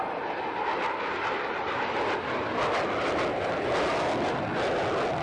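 F-16 Fighting Falcon's jet engine, loud and steady, as the fighter flies past in a banking turn, with a ragged crackle through the middle of the pass.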